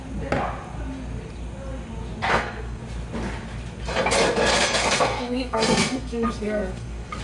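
Kitchen clatter: a few clinks and knocks of metal utensils against pots and pans, with a busier run of them about halfway through, over a steady low hum.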